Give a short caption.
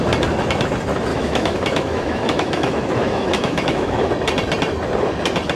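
Train cars rolling past on the rails, with a steady run of wheel clicks over the rail joints.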